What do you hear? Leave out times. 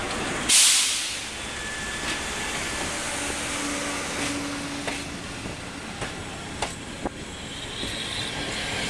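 PKP SU42 diesel locomotive and its passenger coaches passing close by, the engine running.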